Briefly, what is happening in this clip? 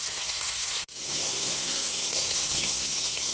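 Ginger-garlic paste frying in hot oil in a karahi: a faint start with a few light spatula knocks.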